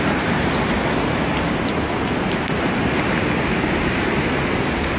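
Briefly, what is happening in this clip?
Steady patter of rain dripping through trees, an even hiss of falling water with scattered sharper drop ticks.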